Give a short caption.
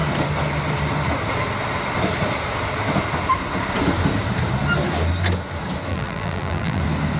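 A JR Central KiHa 85 series diesel express train running, its wheels clacking over rail joints.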